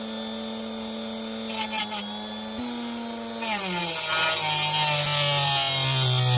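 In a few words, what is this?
rotary tool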